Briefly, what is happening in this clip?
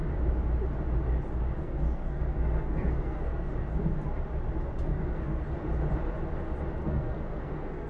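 Running noise of a Keisei AE100-series electric train heard from inside the passenger car: a steady low rumble of wheels and running gear on the rails.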